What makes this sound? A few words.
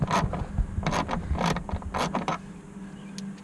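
ratchet wrench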